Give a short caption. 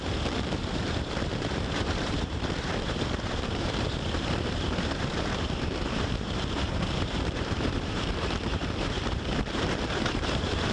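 Yamaha FJR1300AE motorcycle riding at motorway speed: steady, heavy wind noise on the microphone, with engine and road noise underneath.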